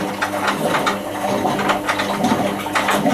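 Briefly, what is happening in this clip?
Indesit IWC6165 washing machine running early in its wash cycle: a steady motor hum as the drum turns.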